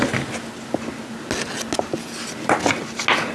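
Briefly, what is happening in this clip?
Scattered small clicks and light taps of fly-tying tools and materials being handled at the bench, about half a dozen spread irregularly with no steady sound under them.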